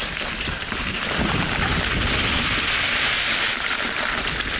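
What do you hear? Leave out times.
Wind buffeting the camera microphone over the rumble of mountain bike tyres rolling over a dirt trail.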